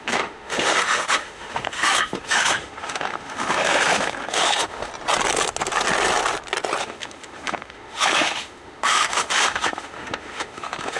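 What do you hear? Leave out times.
Steel shovel digging into river gravel: the blade scrapes and crunches into the stones in irregular bursts, one scoop after another, with pebbles clattering against each other.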